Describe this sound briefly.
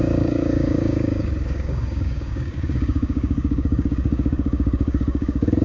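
Dirt bike engine running under the rider, heard close up from the bike.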